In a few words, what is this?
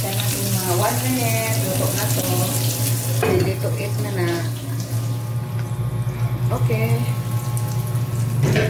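frying fish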